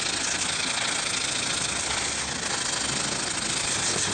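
A narrow strip of 100-grit sandpaper pulled back and forth over a wooden knife handle, shoeshine-style, rounding the handle's edges. It makes a steady rasping hiss, with separate strokes coming through near the end.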